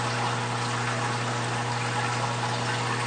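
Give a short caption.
Steady hum of an aquarium pump with bubbling, trickling water from the tank's rising stream of air bubbles.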